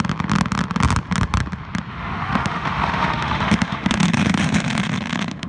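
Aerial fireworks going off in a rapid barrage: a quick string of sharp bangs at first, then a denser, steadier stretch with a few louder bangs that dies down shortly before the end.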